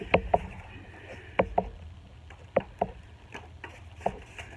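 Light knocks and clicks from vinyl record jackets and sleeves being handled and set down on a table, a string of short taps, some in quick pairs.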